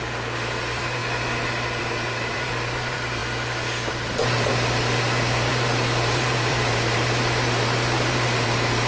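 Metal lathe running steadily with a low hum while a turning tool takes a closing cut along a 304 stainless steel bar. About four and a half seconds in there is a click, and the running sound then holds slightly louder.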